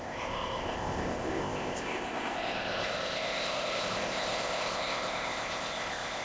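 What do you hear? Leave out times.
Mercedes-Benz diesel touring coaches driving past and pulling away, a steady engine rumble with tyre noise on brick paving.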